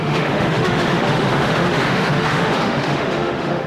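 Applause from a room of people: a dense, steady clapping that swells up just after the start and dies away near the end, greeting a welcome.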